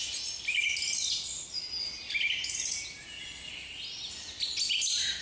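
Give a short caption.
Many birds chirping together in a dense chorus of quick, high, downward-sweeping calls.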